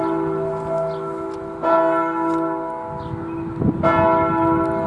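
Church tower bell struck slowly, a stroke about every two seconds, each ringing on as it fades before the next.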